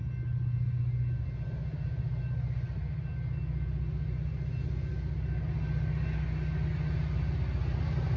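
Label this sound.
commuter train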